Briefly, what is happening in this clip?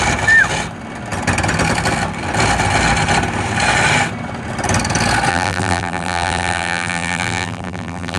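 Wood lathe running while a hand-held turning tool cuts into a spinning wooden cylinder.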